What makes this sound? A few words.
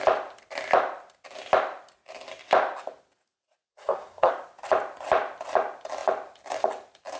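knife chopping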